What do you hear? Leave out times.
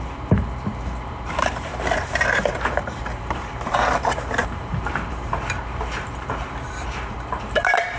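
Objects being handled at close range.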